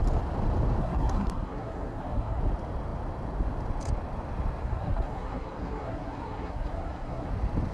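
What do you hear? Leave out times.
Wind rumbling on the microphone with surf behind it: a steady rushing noise, heaviest in the low range.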